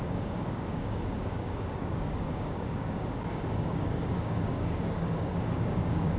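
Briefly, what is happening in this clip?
Steady road and engine noise heard from inside a moving vehicle's cabin as it drives along a road.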